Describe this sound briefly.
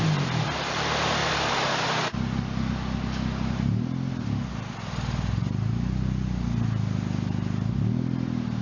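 2012 Honda Civic Si's K24Z7 2.4-litre four-cylinder heard through its Invidia cat-back exhaust.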